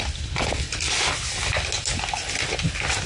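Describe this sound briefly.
Boxer dog licking: faint, irregular wet licking clicks at close range.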